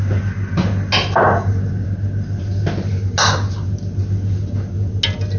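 Kitchen items being handled: a few knocks and clinks, the loudest about a second in and another about three seconds in, over a steady low hum.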